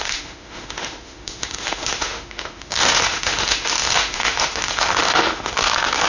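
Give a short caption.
Plastic packaging bags crinkling and rustling as they are opened and handled.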